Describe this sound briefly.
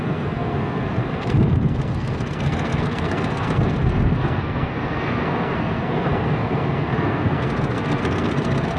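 Iceberg ice cracking and collapsing into the sea: a series of deep booms and crashes.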